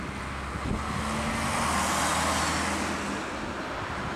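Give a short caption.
Two road vehicles driving past one after the other, each swelling up and fading away, over a steady low engine hum.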